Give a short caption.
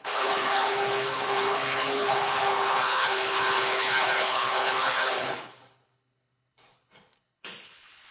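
Reciprocating saw cutting through the sheet-metal radiator support of a car, run in three bursts.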